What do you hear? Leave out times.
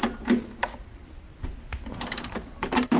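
Rapid, irregular clicking and light knocking as hands and a tool work the fasteners of a light aircraft's fibreglass main-gear wheel pant, with a few sharper knocks.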